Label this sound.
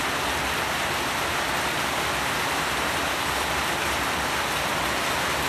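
rain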